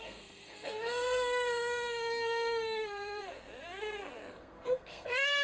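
Toddler crying: one long, steady wail held for about two and a half seconds, a short rise-and-fall cry, then another long cry starting near the end.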